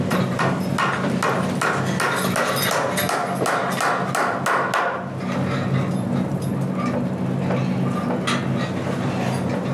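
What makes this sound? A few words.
hammer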